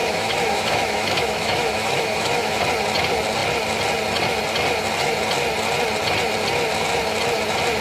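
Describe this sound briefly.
Small personal blender's motor running steadily at full speed, blending a smoothie of fruit, spinach, milk, oats and ice cubes; its pitch wavers slightly as the contents churn.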